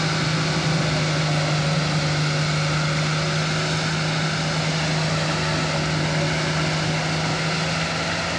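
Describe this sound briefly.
Chevy short-bed pickup's engine revving hard and held at high revs as it tries to pull out of a mud hole with the wheels spinning.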